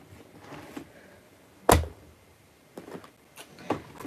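A single dull thump about two seconds in as a box comes down onto the carpet, with a few light clicks and rustles of handling around it.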